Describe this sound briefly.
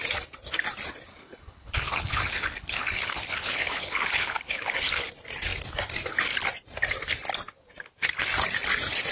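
Rustling and crunching of footsteps through leaf litter and undergrowth, in irregular stretches broken by a few short pauses.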